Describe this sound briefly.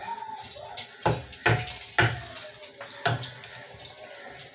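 Kitchen knife hacking into a very hard pumpkin on a counter.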